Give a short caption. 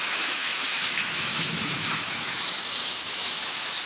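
Torrential rain falling steadily on the yard, a loud continuous hiss.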